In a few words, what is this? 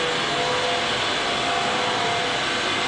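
power tool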